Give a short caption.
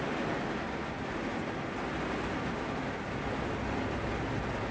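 Heavy rain falling on a car, heard from inside the cabin: a steady, even rush of noise.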